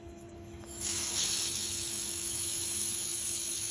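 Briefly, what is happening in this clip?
Handheld fiber laser welding gun running one long weld on stainless steel.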